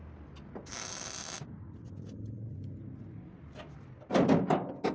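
Metal repair work on a truck cab floor: a short, loud hiss about a second in, then a run of loud, sharp knocks near the end.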